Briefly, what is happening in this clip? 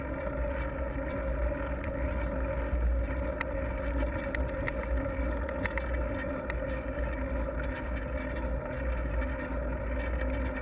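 Wind buffeting the microphone of a bicycle-mounted camera while riding, heard as a heavy low rumble, with a steady hum from the bicycles rolling on pavement and a few faint clicks.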